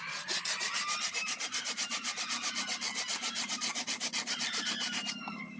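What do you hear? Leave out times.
A curved hand pruning saw cutting through a thick bougainvillea trunk in quick, even back-and-forth strokes.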